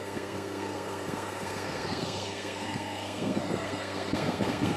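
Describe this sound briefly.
Distant farm tractor's diesel engine running steadily under load as it pulls a tillage implement across a stubble field, heard as a low drone whose pitch shifts in the later part as the tractor comes closer. Irregular crackling bursts break in over the drone.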